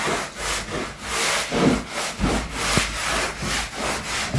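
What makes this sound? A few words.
vacuum cleaner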